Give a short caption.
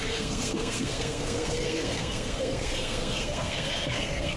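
Chickens clucking and small birds chirping, faint, in many short, falling calls.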